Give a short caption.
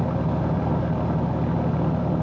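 A 1999 Dodge Viper RT/10's 8.0-litre V10 with cat delete and aftermarket cat-back exhaust starts with a loud bark and idles.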